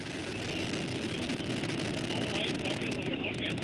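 New Shepard rocket's BE-3 hydrogen-oxygen engine firing as the booster climbs: a steady, dense rushing noise.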